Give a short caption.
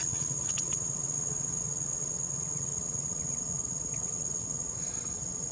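A steady, high-pitched insect drone, unbroken throughout.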